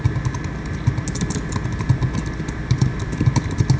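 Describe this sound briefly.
Typing on a computer keyboard: a steady run of quick, irregular key clicks as a sentence is typed, fairly faint.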